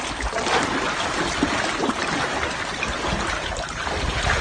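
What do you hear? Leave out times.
Shallow seawater splashing and trickling around the feet of people wading along a rocky shore.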